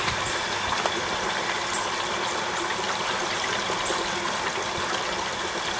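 Propane turkey fryer running: a steady rushing, bubbling hiss from the burner flame under the pot and the turkey frying in the oil.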